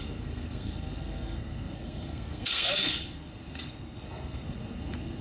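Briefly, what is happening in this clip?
Barbell loaded with rubber bumper plates coming back down onto the floor after a deadlift.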